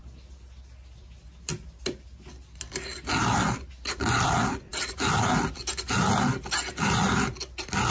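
A 3/16-inch round file rasping through the gullet of a chainsaw chain's cutter. After a quiet start, six steady push strokes come about once a second.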